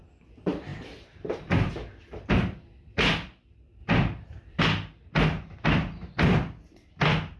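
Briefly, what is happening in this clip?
Kitchen cupboards being smashed.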